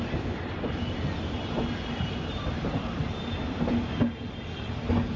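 LHB passenger coach running along the track: a steady rumble with scattered clicks from the wheels.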